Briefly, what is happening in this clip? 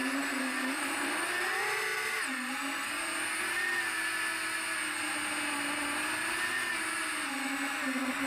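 FPV quadcopter's brushless motors and propellers whining, recorded by the onboard camera, the pitch rising and falling again and again as the throttle changes.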